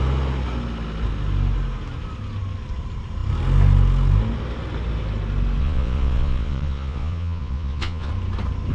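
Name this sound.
engine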